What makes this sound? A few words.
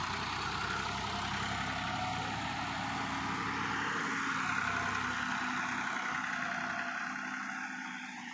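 tractor engine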